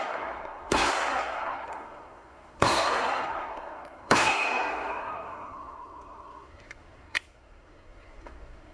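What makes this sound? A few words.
pistol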